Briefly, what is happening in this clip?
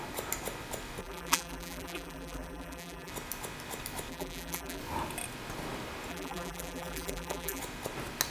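Barber's scissors point-cutting hair: faint, scattered snips and clicks.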